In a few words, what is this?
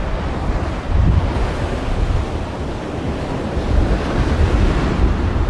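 ocean waves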